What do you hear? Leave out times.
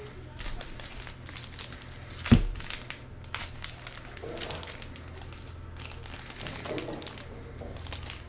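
Foil trading-card pack wrappers crinkling and cards being handled, with scattered crackles and a few sharp clicks.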